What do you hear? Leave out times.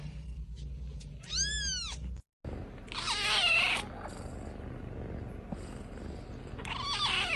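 Domestic cats meowing across a few short clips: several short meows that rise and fall in pitch over a steady low hum.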